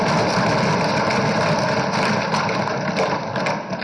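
Many hands thumping on wooden assembly desks in a loud, dense, rapid clatter, the customary show of approval in the house. The clatter thins out near the end.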